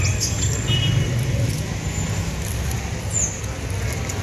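A few brief, high-pitched animal squeaks and chirps over a steady low outdoor rumble. One falling chirp comes a little over three seconds in.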